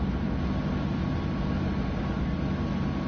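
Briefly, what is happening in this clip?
Steady cabin drone inside a Boeing 737-900: an even low hum with a faint steady high tone above it.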